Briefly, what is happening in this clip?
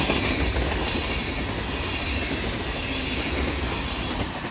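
Fast BNSF freight train's tank cars and covered hopper cars rolling past close by.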